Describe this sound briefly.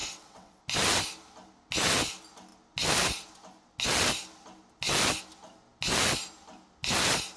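CNC hydraulic box-section punching machine cycling automatically, punching square holes in a metal tube.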